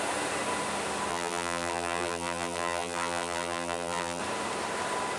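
A train standing at the platform gives out a steady rushing hiss with a faint steady hum underneath.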